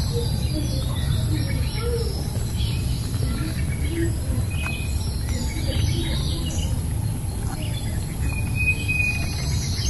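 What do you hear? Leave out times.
Birds chirping and calling now and then in short high notes over a steady low background rumble.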